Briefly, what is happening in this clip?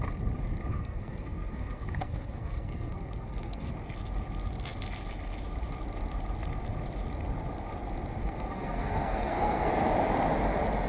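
Steady wind rumble on the microphone of a moving camera.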